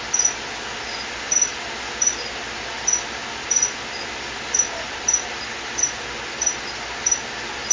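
Short high-pitched chirps repeating about every two-thirds of a second over a steady hiss and low hum.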